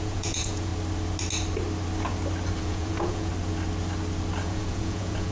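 Computer mouse clicking: a quick run of clicks in the first second and a half, then two fainter single clicks, over a low steady hum.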